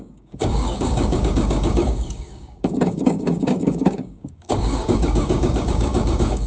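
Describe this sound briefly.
406 cubic-inch small-block Chevy V8 being cold-started: the starter cranks in several bursts with short breaks between them, and the engine fires but does not stay running. The accelerator is being pumped to feed it fuel.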